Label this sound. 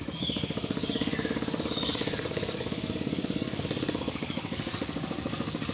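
engine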